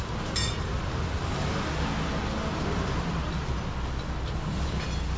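Steady low rumble of street and traffic noise, with a short click about half a second in.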